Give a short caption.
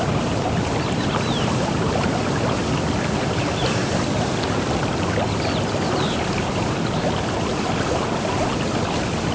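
Steady rush of the River Ebro's flowing water, with faint high chirps scattered through it.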